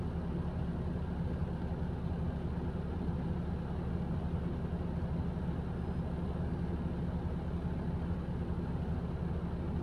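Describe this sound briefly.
A city bus's engine running with a steady low hum, heard from inside the passenger cabin.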